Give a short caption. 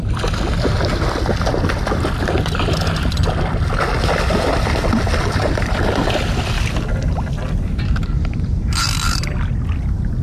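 Wind buffeting an action camera's microphone over water lapping on shoreline rocks, with a spinning reel being cranked to retrieve line.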